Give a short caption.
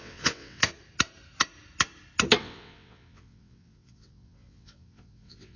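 Hammer tapping the crank pulley off a 1.6 TU5JP4 petrol engine to crack it free.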